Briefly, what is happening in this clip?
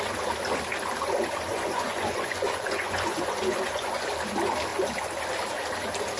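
Small rocky creek running over and between stones: a steady trickle of water dotted with many small gurgles.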